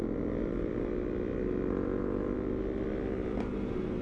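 Honda CRF250 Rally's single-cylinder engine running at a steady, even speed, heard from the rider's seat.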